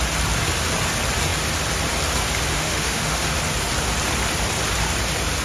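Steady, even background hiss with no distinct calls or events.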